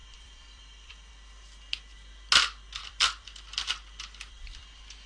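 A few short, sharp clicks and taps in the second half, the loudest about two and a half and three seconds in: a marker pen and small tools being handled and set down on a phone-repair bench.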